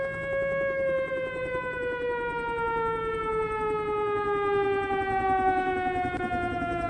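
Air-raid siren sounding one long wail that holds its pitch and then slowly falls, over a low rumble.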